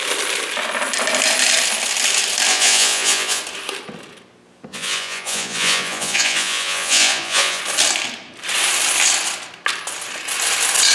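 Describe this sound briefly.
A large load of coins poured from a plastic bucket into a brass offering bowl, a dense clatter in two long pours with a short pause between them.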